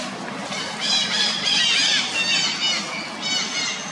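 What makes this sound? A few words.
monkey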